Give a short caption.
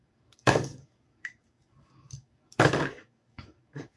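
Six-sided dice tossed onto a tabletop, clattering in a string of short, sharp knocks.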